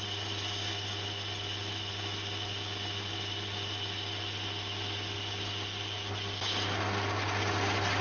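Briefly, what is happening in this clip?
Metal lathe starting up and running with a steady hum while the tool turns down the outside of a cast-iron piston blank.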